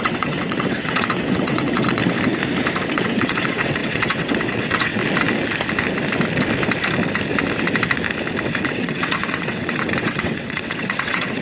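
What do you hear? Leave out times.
Bicycle tyres crunching and crackling over a gravel path, with the rattle of the moving bike.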